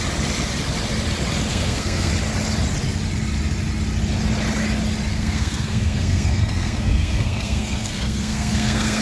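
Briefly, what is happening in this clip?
Car driving on a wet road, heard from the open side window: steady road and wind noise with a low drone.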